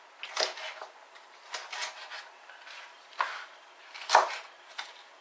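Chef's knife chopping cabbage leaves on a plastic cutting board: several irregular knocks of the blade striking the board, spaced about a second apart, the loudest about four seconds in.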